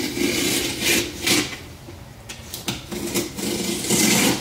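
Utility knife slitting the cardboard of a tall shipping box, in a few short cutting strokes, with a sharp snap about one and a half seconds in and a longer cut near the end.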